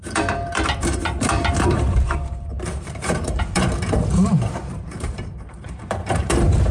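Small wrench and the metal fittings of a gas fireplace's pilot and thermocouple assembly being handled: irregular metallic clicks and scrapes, with a short pause about two and a half seconds in and the loudest clank near the end.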